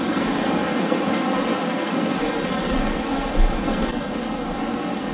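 Fast river current rushing along the bank: a steady hiss of flowing water, with a small knock about three and a half seconds in.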